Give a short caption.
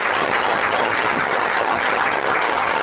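Church congregation applauding.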